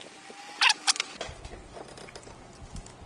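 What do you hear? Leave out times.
Computer keyboard clicks.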